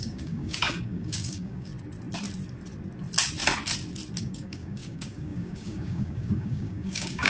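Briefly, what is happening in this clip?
Scissors snipping flower stems, with leaves and stems rustling as they are handled.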